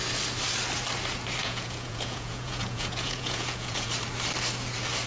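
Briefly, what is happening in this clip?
Paper towel rustling and crinkling in irregular bursts as a wet paintbrush is wiped dry in it.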